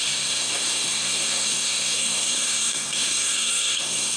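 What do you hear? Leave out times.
Dental surgical suction hissing steadily in the mouth during suturing, with a few brief louder bursts.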